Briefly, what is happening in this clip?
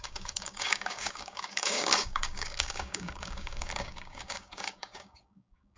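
Foil wrapper of a Pokémon booster pack being torn open and crinkled as the cards are pulled out.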